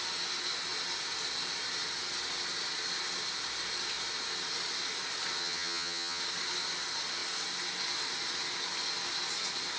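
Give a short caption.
Water running steadily from a salon shampoo basin's faucet, rinsing shampoo out of hair and splashing into the basin.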